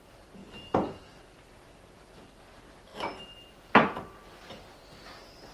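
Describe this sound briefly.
Metal clinks and taps of a hand wrench working the bolts on a Chevy Suburban's front CV axle as they are snugged up. About eight separate sharp clinks, some ringing briefly.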